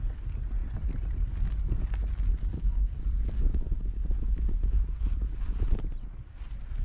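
Bicycle riding over a rough dirt road: irregular knocks and rattles from the bike and its handlebar-mounted camera, over a steady low rumble of wind on the microphone.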